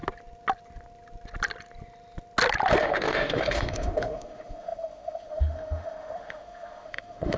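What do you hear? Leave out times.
Lake water splashing and sloshing against a waterproof camera held at the surface by a swimmer: a few sharp splashes.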